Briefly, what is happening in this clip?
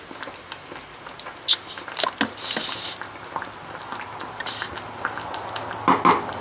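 Wooden spoon knocking and scraping against a frying pan while spooning sauce over chilaquilas in tomato salsa. A few sharp knocks.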